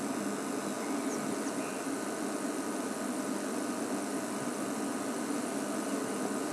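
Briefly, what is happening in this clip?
Game-drive vehicle's engine idling steadily.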